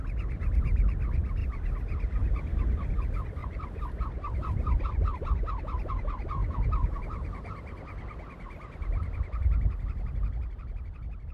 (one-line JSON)
{"title": "Wyspa Sobieszewska, Gdańsk, Poland - Gummy na wietrze", "date": "2015-04-29 10:22:00", "latitude": "54.36", "longitude": "18.84", "timezone": "Europe/Warsaw"}